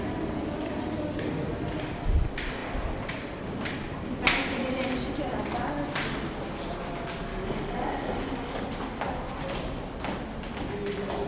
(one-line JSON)
{"title": "Veletrzni palac, PQ exhibition", "date": "2011-06-24 00:20:00", "description": "walk around the Prague Quadrienale exhibition at the Veletrzni palace, where is the National Gallery collection of modern and contemporary art.", "latitude": "50.10", "longitude": "14.43", "altitude": "216", "timezone": "Europe/Prague"}